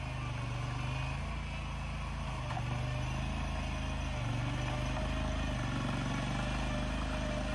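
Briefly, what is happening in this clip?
An engine running steadily, its pitch wavering slowly up and down.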